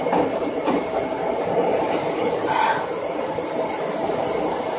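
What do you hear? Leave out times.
Nagoya Municipal Subway 3000 series train running: a steady rumble of wheels on rail, broken by a few sharp clicks.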